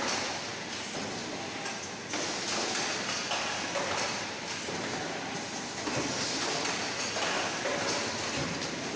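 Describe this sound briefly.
Automatic rigid box making machine running, a continuous busy clatter of many quick mechanical knocks and clicks from its moving parts.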